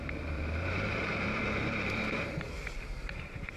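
Jet ski engine revving up for about two seconds, then dropping back, as it drives water through the hose to the flyboard's nozzles.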